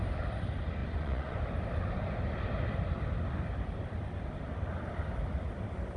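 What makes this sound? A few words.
jet airliner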